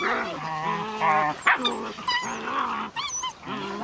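White Swiss Shepherd dogs and puppies making play noises: low growls mixed with high whines and yips, over and over, as they wrestle.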